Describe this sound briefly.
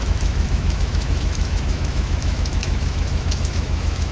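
Rain falling, with scattered drops ticking, under a low rumble.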